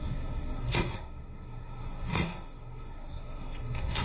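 Airsoft Glock pistol firing three single shots, sharp pops about one and a half to two seconds apart.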